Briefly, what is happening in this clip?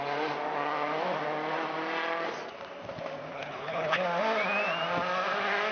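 Citroën C4 WRC rally car's turbocharged four-cylinder engine driven hard, its revs climbing and dropping again and again with quick gear changes as it approaches.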